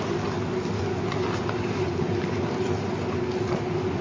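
Hands kneading soft, crumbly flour dough in a plastic bowl: faint squishing with a sharp click against the bowl about three and a half seconds in, over a steady background hum.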